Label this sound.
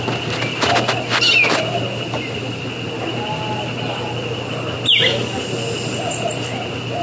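bird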